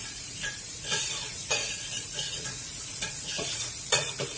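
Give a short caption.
Kitchen cookware clattering: pots, pans and metal utensils knocking, clinking and scraping.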